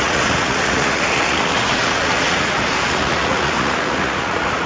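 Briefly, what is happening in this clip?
Steady rushing noise aboard a moving canal tour boat: wind on the microphone mixed with the wash of water along the hull.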